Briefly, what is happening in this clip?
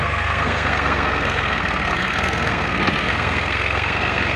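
Ghazi farm tractor's diesel engine running steadily under load as it pulls a trolley loaded with soil.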